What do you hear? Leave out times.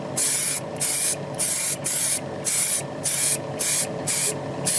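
Paint spraying.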